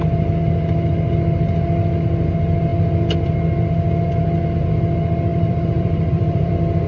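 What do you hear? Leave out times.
Diesel engine and unloading auger of a harvest machine running steadily as wheat pours into a grain trailer, a constant low drone with a few held tones and a handful of faint ticks.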